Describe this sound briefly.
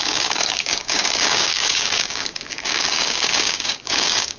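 Thin clear plastic bag crinkling and rustling as a microphone is unwrapped from it by hand.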